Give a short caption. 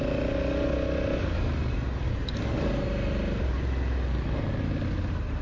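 Honda Africa Twin's parallel-twin engine running steadily on a dirt trail ride. Its pitch shifts a few times as the throttle is opened and eased.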